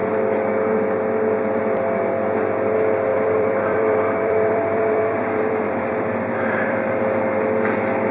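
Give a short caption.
Steady machine hum, several held tones over a soft hiss, with a few faint clicks.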